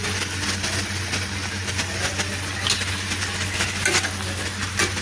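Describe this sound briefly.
Tomatoes and onions sizzling in a metal kadai as a steel spatula stirs them.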